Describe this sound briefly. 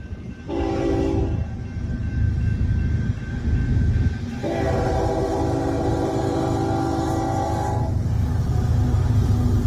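Union Pacific freight train's diesel locomotive horn sounding the grade-crossing signal: two long blasts, one short and one long, over the steady ringing of the crossing signal bell.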